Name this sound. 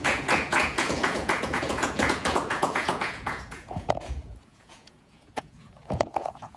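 applause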